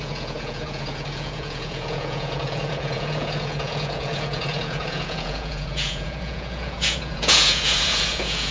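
Dump truck engine running steadily, with several short, loud hisses in the second half, the longest lasting about a second.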